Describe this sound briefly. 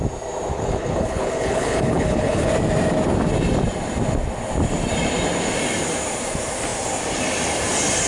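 Finnish InterCity2 double-deck train, hauled by an Sr2 electric locomotive, arriving along the platform.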